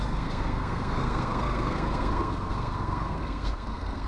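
Motorcycle engine running steadily while riding on a rough off-road stretch, with steady wind and road noise.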